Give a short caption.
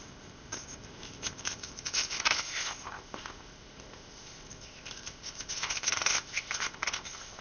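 Pages of a glossy printed comic book being turned by hand.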